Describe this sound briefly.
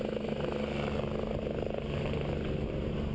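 Medical helicopter running on the snow with its rotor turning: a loud, steady engine drone with several steady pitched tones and no rise in pitch.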